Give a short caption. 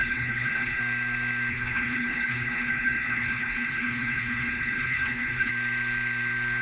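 Kyosho Stratus 2000 RC model plane's motor and propeller running in flight, heard from on board over a rush of wind.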